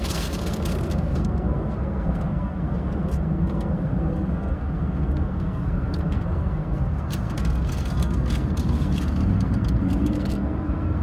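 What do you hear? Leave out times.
Road traffic and idling car engines heard from inside a car: a steady low rumble, with short bursts of faint crackling now and then.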